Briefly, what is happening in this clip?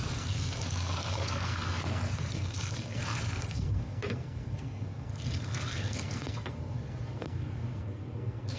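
Water poured from a plastic bucket onto dry soil in a plastic tub, splashing into the soil as it turns to mud.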